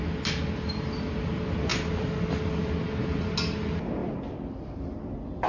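Freshly fired glazed ceramic pots ticking and pinging as they cool out of the kiln: a few sharp, glassy ticks about one to two seconds apart, typical of the glaze crazing as it contracts. Under them is a steady low hum that fades about three and a half seconds in.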